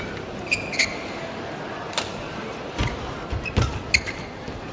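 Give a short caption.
Badminton rally.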